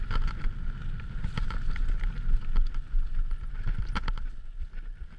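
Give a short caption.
Mountain bike riding fast down a rough, muddy, stony track: wind rumbling on the camera microphone, tyres rolling over gravel, and the bike rattling and knocking over the bumps.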